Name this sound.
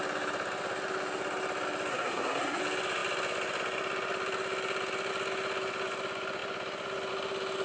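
train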